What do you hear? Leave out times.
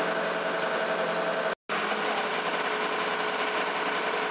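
Engine of a horizontal directional drilling rig running steadily.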